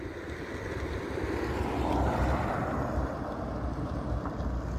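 A road vehicle passing by: its noise rises to a peak about two seconds in and then fades. Wind rumbles on the microphone.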